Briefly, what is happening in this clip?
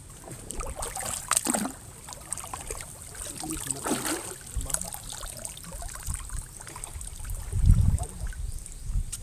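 Water splashing and sloshing in irregular bursts, with some dribbling, as someone moves and gropes by hand through shallow water for fish; a few dull low thumps come between the splashes.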